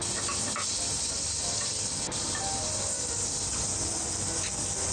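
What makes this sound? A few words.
frying garlic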